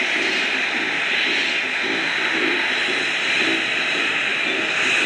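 Twin Beech 18's two radial piston engines at takeoff power as it rolls and lifts off, a steady loud drone with a low throb pulsing about twice a second.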